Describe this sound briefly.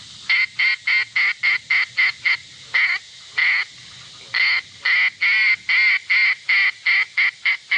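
Custom-made duck call blown in long runs of short quacking notes.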